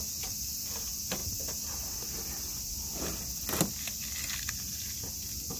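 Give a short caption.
Masking tape and masking paper being peeled and torn off a car's painted body panel by hand: intermittent crinkling and tearing.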